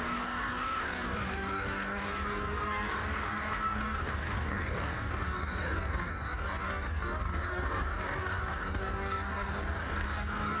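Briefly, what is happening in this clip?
Race car engine at full throttle on track, its pitch climbing through the revs and dropping back at each upshift.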